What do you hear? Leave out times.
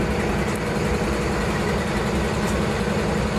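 Diesel locomotive engine sound from the sound decoders of HO-scale model diesel locomotives, running as a steady low drone while the coal train creeps forward.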